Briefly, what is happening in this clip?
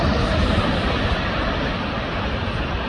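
Rough sea surf breaking over volcanic rocks and a stone jetty.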